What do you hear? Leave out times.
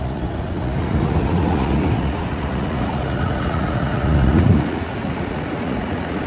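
Doosan D140S-7 diesel forklift engine running while the forklift drives.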